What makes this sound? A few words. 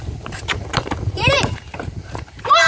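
basketball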